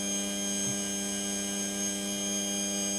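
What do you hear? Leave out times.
A 200 W DC treadmill motor on a DLM speed controller starts with a steady electrical buzz. Its whine rises in pitch as the speed knob is turned up in two stages, holds steady at high speed.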